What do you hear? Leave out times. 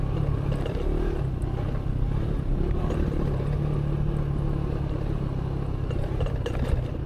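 Aveta Ranger Max cub-cross motorcycle engine running under way on a dirt trail, its note rising and falling as the throttle changes. A single sharp click is heard late on.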